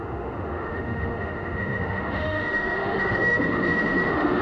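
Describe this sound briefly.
Boeing 767-300ER twin-jet airliner on final approach passing low overhead.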